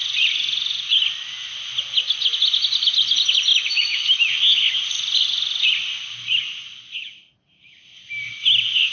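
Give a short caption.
Birdsong.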